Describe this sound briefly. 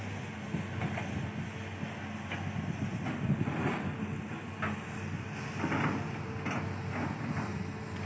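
Hitachi hydraulic excavators' diesel engines running steadily under load, with repeated knocks and clanks from the working machines and the palm material they are pushing over.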